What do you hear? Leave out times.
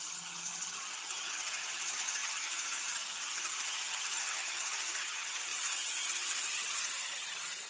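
Model electric trains running on the layout track: a steady rushing hiss of wheels and motors.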